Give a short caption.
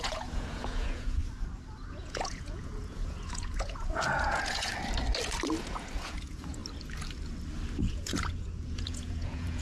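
A hooked bass splashing and thrashing in shallow water close by as it is drawn in to hand, with water sloshing.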